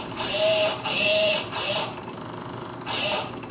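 Hitec HS-805BB+ hobby servo whirring in short bursts as it drives the head's nod mechanism up and down. There are about six bursts, with a pause around two and a half seconds in.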